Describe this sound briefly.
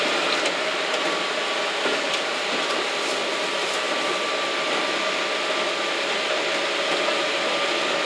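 A Keikyu limited express train running at speed, heard from the driver's cab: a steady rushing noise with a constant whine.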